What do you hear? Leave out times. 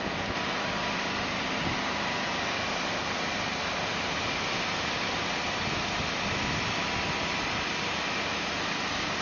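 Heavy-haulage truck's diesel engine running steadily at low speed while it tows a long load on a multi-axle trailer.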